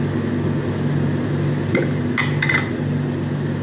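A metal spoon clinks against a stainless steel frying pan of browning minced beef a few times about halfway through, the first clink the loudest, over a steady low hum.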